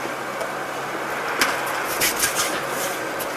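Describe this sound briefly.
Paper towel rustling and crinkling as freshly fried churros are handled on it, in a few short scattered bursts.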